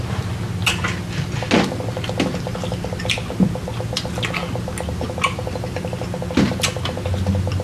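Close-up wet chewing and lip-smacking of a person eating, scattered soft mouth clicks and squishes, over a faint steady electrical buzz.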